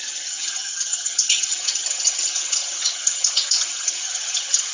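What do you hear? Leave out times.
Samosa deep-frying in hot oil: a steady sizzle with frequent sharp crackles and pops.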